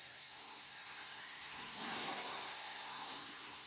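WLToys V333 Cyclone II quadcopter's electric motors whining in flight, the pitch wavering up and down as it yaws at its faster 80% rate. A lower hum swells and fades in the middle, over a steady high insect buzz.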